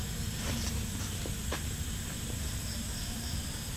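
A steady low rumble with faint insects chirring high above it, and a couple of soft clicks a second or two in.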